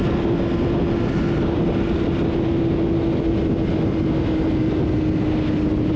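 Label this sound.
motorcycle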